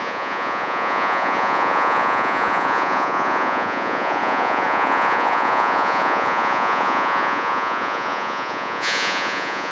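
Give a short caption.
Diesel buses running and pulling through a bus station.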